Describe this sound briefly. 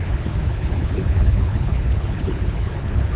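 Heavy rain drumming on a car's roof and windshield, heard from inside the cabin as a steady, dense patter over a deep rumble.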